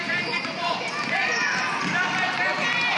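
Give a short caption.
Basketball bouncing on a hardwood gym floor, with voices of players and spectators calling out around it.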